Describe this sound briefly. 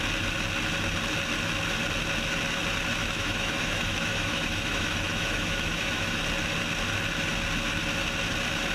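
Cessna 172's piston engine and propeller droning steadily in cruise flight, heard in the cockpit.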